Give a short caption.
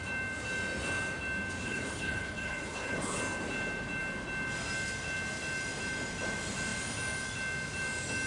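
Double-stack intermodal freight train's well cars rolling past at speed: a steady, loud rumble of steel wheels on rail, with clicks as the wheels cross the track. Steady high-pitched tones ring over it throughout.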